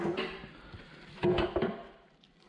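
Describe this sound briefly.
Hand-tool work on engine parts during a teardown.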